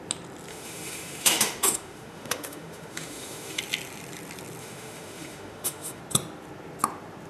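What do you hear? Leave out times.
Plastic squeeze bottle of leave-in conditioner being handled and squeezed to fill a small plastic bottle.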